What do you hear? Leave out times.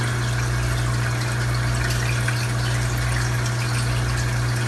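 Air-driven sponge filter in a small aquarium, bubbling and trickling steadily as air rises up its lift tube, over a steady low hum.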